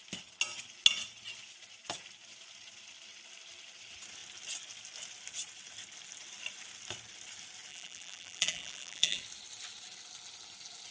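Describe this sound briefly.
A metal spoon scraping and clinking against a steel pan in spells of quick strokes as curdled milk is stirred and cooked down into milk kova, over a steady faint sizzle from the pan.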